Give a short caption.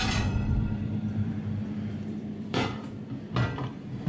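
Cast iron griddle pan scraping out over the oven shelf.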